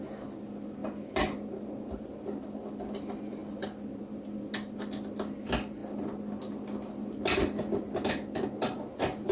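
Sparse light clicks and small metallic taps of hand tools and fittings being worked under a kitchen sink, with a quicker run of them near the end, over a faint steady low hum.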